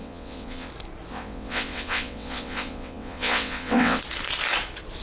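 Dry onion skin crinkling and tearing as it is peeled off a whole onion with a knife, in short scratchy bursts, busiest around the middle and near the end.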